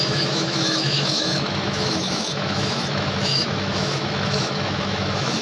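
Electric bench-grinder motor running steadily with a metal TT pistol part pressed against its spinning wheel: a steady motor hum under a rough grinding noise as the metal surface is worked.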